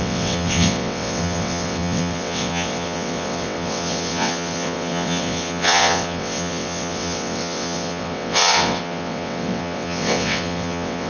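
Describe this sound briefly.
Steel dishes being hand-washed at a stainless steel sink: a scrubber rubbing on steel bowls and pots, with scattered clinks of metal utensils.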